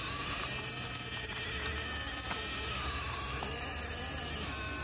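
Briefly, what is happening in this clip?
Radio-controlled scale rock crawler's electric motor and gears whining as it climbs rock.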